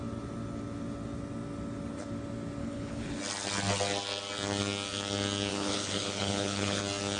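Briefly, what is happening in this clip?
Handheld laser rust-cleaning gun working on a rusty steel grate.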